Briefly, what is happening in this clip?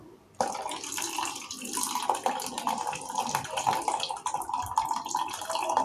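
Hot water poured from a vacuum flask into a tall drinking glass.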